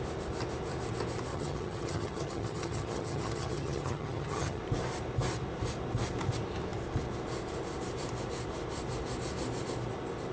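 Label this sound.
pencil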